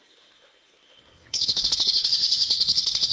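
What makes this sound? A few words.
crested jay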